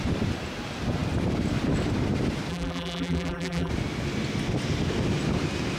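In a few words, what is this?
wind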